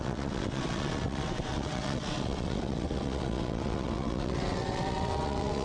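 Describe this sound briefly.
Aprilia RS250's two-stroke V-twin engine at racing revs.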